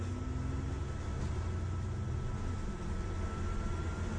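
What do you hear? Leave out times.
Bus running along the road, heard from inside: a steady low engine and road rumble, with the engine pitch rising briefly a few times.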